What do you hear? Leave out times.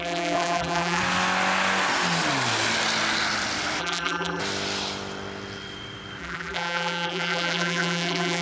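Rally car engines revving hard as the cars accelerate past on a wet tarmac stage, pitch climbing through each gear and dropping back at every shift. Several passes of different cars are joined by abrupt cuts.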